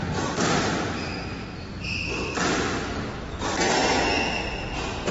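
Squash ball rally: about four sharp hits of racket on ball and ball on the walls, one to two seconds apart, each ringing briefly in the court, with short squeaks of court shoes on the wooden floor between them.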